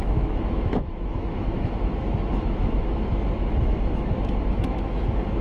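Car moving slowly, a steady low rumble of engine and tyres heard from inside the cabin, with one sharp knock nearly a second in.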